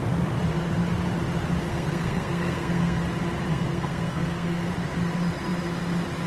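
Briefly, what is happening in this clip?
Toronto TTC subway trains at a station platform: a steady rumble and hum of the trains moving along the platform and standing in it.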